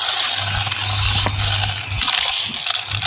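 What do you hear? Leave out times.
Toy RC stunt car running.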